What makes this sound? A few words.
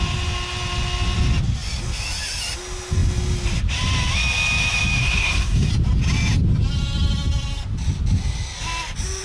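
RC excavator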